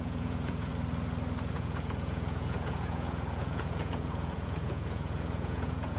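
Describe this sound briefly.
Engine of a 7¼ inch gauge miniature diesel-outline locomotive running steadily under way, heard from just behind the cab, with occasional faint clicks from the wheels on the track.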